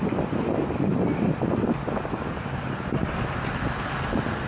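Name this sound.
street ambience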